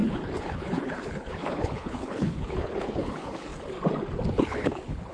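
Double-bladed kayak paddle dipping and pulling through river water in repeated strokes, with wind rumbling on the microphone.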